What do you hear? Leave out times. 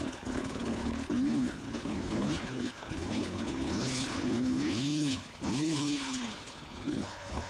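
Enduro motorcycle engine being revved hard in repeated bursts, its pitch rising and falling with each blip of the throttle, as the bike is worked up over rocks under load.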